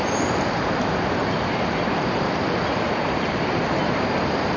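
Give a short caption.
Mountain forest ambience: a steady hiss with a faint continuous high drone. Birds call over it.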